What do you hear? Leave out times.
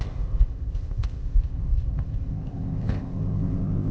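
Subaru BRZ's 2.0-litre naturally aspirated flat-four boxer engine running under way, with road noise, heard inside the cabin.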